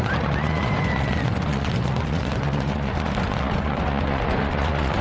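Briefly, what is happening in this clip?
Delta IV Heavy rocket's three hydrogen-fuelled main engines at liftoff and climb.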